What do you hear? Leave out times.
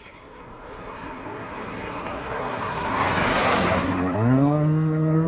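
MINI Cooper five-door hatchback passing by. The sound of its engine and tyres grows as it approaches.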